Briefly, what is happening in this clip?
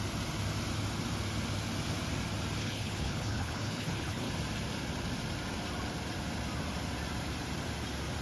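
Self-propelled corn harvester running under load as its header cuts and picks standing corn.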